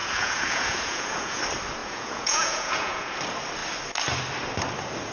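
Hockey skates scraping and hissing on the ice, with sharp clacks of sticks and puck: one about halfway through, then two more close together later on.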